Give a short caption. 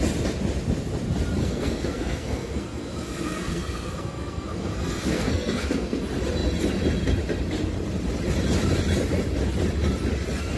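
Freight train rolling past close by: a steady low rumble of its cars with the clatter of steel wheels over the rails, one car after another.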